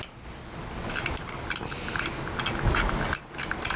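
Light, irregular metallic clicks and ticks as a screwdriver backs the small slotted round-head screw out of the inside of a 1963 Jaguar E-Type distributor. The screw is not tight. There is a dull bump about three seconds in.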